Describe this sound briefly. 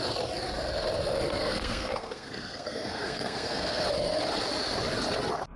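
Skateboard wheels rolling on a concrete bowl, with a few sharp clacks of the board.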